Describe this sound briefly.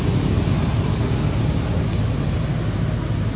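Steady low rumbling background noise with an even hiss above it.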